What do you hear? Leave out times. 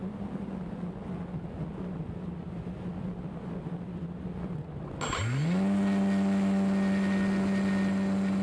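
RC plane's motor and propeller heard from the onboard camera: wind rushes past while the motor runs low or is throttled back.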